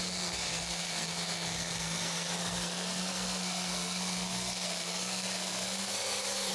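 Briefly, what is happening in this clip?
Pulling tractors' diesel engines running flat out under load, one run after another.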